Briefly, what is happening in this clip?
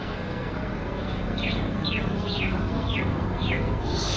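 Small birds calling.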